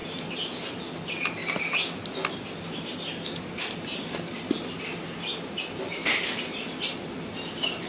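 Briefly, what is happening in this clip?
Gouldian finches calling: many short, high chirps and peeps scattered throughout.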